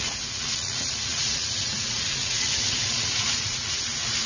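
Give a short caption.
Ground pork sizzling in a frying pan with browned onion and garlic, stirred with a spatula, with scattered short knocks of the spatula against the pan.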